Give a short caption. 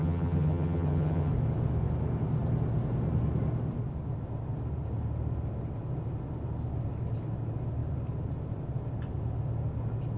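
Steady running noise inside a carriage of the Yufuin no Mori diesel train.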